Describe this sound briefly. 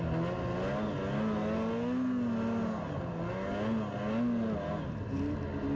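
Arctic Cat XF 8000 snowmobile's C-TEC2 two-stroke twin running hard under load through deep powder, its pitch rising and falling with the throttle.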